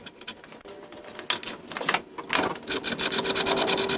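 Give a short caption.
Ratchet wrench clicking in quick runs as a lower-unit mounting bolt is backed out of an outboard gearcase.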